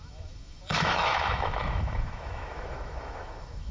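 A black-powder muzzleloading rifle fired once about a second in, a single sharp report that trails off over about two seconds.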